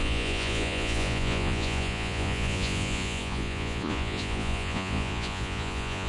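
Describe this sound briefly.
Diesel engines of heavy trucks and a tractor running close by as they crawl through a traffic jam: a steady low rumble with a few sharp knocks.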